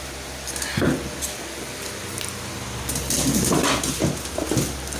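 Two small puppies play-fighting: paws scrabbling and knocking on a wooden board. There is a busier burst of scuffling about three seconds in.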